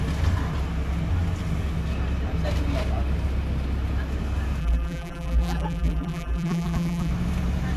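Steady low engine hum of a bus, heard from on board as it drives along the street, with voices talking in the background.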